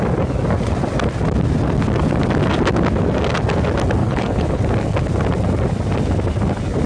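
Wind buffeting the microphone of a camera on a moving motorcycle, loud and steady, over a low drone of motorcycle engines, with a few short crackles of wind about two and a half to three and a half seconds in.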